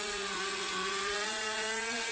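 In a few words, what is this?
RC boat engine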